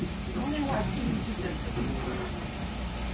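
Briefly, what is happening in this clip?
Meat sizzling in a frying pan on the stove, a steady hiss.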